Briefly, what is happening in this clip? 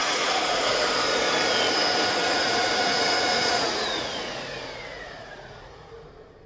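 Balzano handheld vacuum cleaner switched on: the motor starts abruptly and runs at a steady high whine.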